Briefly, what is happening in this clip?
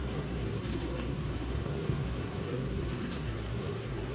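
Mouth sounds of eating: chewing noodles and biting into a crispy fried wonton.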